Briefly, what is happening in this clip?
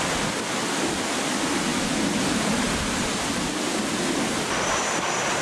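Typhoon-force wind and storm-surge waves surging and splashing across a waterfront pier, with wind buffeting the microphone.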